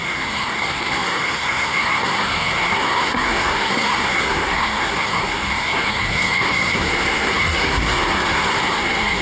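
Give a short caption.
River rapids rushing around a whitewater kayak: a steady rush of water that swells and eases, with a couple of sharp knocks from paddle strokes and water against the boat.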